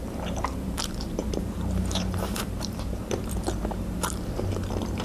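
Close-miked eating of wide green noodles: wet chewing and mouth sounds, with many small irregular clicks and smacks as strands are drawn into the mouth.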